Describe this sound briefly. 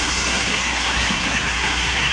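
Tractor diesel engine running steadily while it drives a multi-crop threshing machine, with the thresher's drum and blower adding a constant rushing hiss over the engine's low hum.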